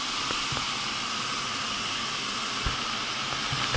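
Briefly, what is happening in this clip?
Steady hiss of air movers blowing heated air through the room during a bed bug heat treatment, with a few faint low knocks.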